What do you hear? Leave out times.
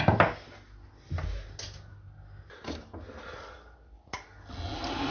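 Scattered knocks and rubs of parts and tools being handled.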